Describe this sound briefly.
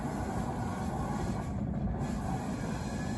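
Fowler diesel shunting locomotive running steadily as it rolls slowly along curved track, with wheel squeal from the rails.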